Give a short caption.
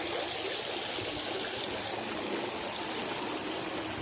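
Water splashing steadily in a fountain, an even rushing noise with no bangs or breaks.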